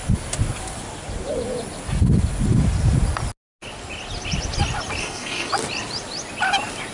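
Water splashing and sloshing as two Asian elephants wrestle in a shallow pond, in a few heavy bursts. After a brief cut to silence about three and a half seconds in, birds call with quick series of short chirps.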